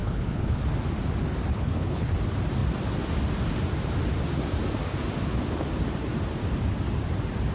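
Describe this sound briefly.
Steady, even rush of falling and churning water at Niagara Falls, heaviest in the low end.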